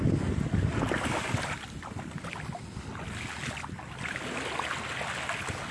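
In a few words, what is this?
wind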